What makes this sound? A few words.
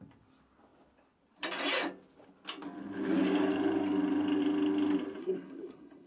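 wood lathe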